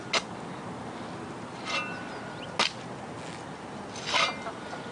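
Three short, sharp knocks, about two and a half seconds apart, over a quiet outdoor background.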